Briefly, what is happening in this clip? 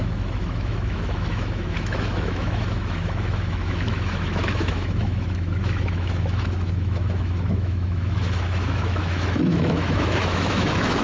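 Seashore wind and surf.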